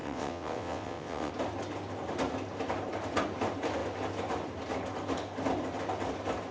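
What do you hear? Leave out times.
Hoover Dynamic Next washing machine tumbling a 3 kg cotton load through the final rinse: water sloshing and wet laundry splashing, with many small clicks and knocks over a steady low hum.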